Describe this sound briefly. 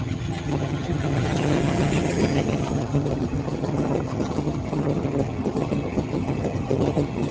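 Passenger train passing close by, its wheels clattering rapidly and continuously over the rails.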